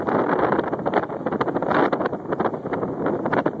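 Skateboard rolling at speed over asphalt: a continuous rough rumble of the wheels, with wind buffeting the microphone.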